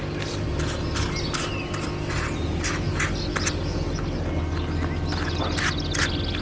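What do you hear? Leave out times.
Plastic vinyl-wrap sample swatches clicking and rustling as they are fanned out and handled, with scattered short ticks over a steady low hum.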